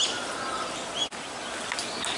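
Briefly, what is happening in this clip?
A flock of azure-winged magpies calling, with repeated calls coming in bursts and several birds at once at times.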